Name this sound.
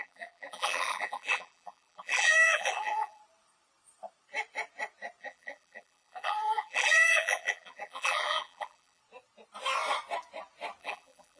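chicken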